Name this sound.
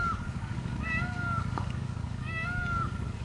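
animal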